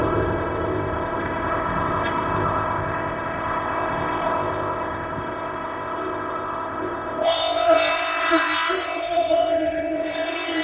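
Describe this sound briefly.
A passenger train hauled by a GM GT22CW2 diesel locomotive pulls away, with a steady low engine drone and rolling wheel noise on the rails.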